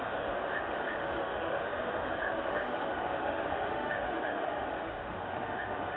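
Sangean ATS-909X2 shortwave receiver in upper-sideband mode giving a steady hiss of static on the 5550 kHz aeronautical channel, with no voice coming through between transmissions.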